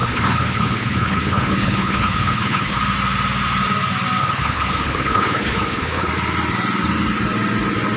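A 1987 Suzuki Carry 1.0 pickup's small four-cylinder engine idling steadily, with a steady high whine above the engine note.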